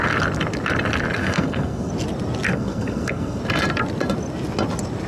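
Irregular small clicks and short scrapes as fried cashew nuts are tipped and scraped off a steel plate into a clay pot.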